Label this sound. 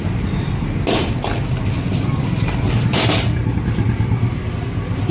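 spatula and wok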